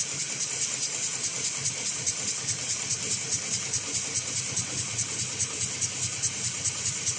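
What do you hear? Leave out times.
HighTex 71008R heavy-duty automatic bar-tacking sewing machine running, stitching a zigzag bar tack through climbing rope with an even, rapid run of needle strokes. A steady high hiss runs under the stitching.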